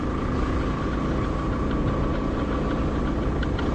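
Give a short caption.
Motorcycle engine running steadily at an even cruising pace, a constant drone with a thin steady whine above it.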